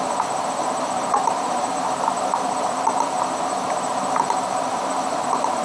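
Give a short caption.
Computer mouse buttons clicking now and then, a dozen or so short sharp clicks, some as quick double clicks, over a steady background hiss.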